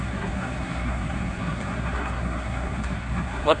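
Kobelco hydraulic excavator's diesel engine running at a steady, even pitch, with no bucket strikes or knocks.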